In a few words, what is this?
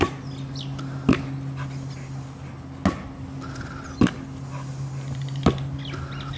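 volleyball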